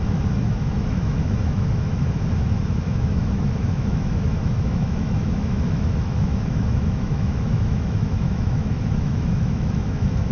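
Steady in-flight cockpit noise of an Airbus A320: a deep, even rushing of airflow and engines with a fainter hiss above it.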